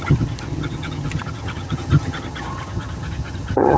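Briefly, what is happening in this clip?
A dog panting in quick, even breaths close to the microphone.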